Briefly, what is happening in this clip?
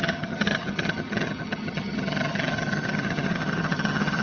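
Yamaha TY80 trials motorcycle's small two-stroke single-cylinder engine running as the bike is ridden slowly.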